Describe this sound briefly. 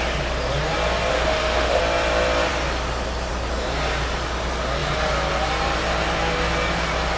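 A motor runs steadily, its drone made of several tones that slowly dip and rise in pitch a couple of times, over a constant low hum.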